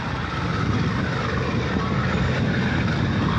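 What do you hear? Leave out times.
Continuous engine drone from a helicopter and boats working a tuna purse-seine set at sea.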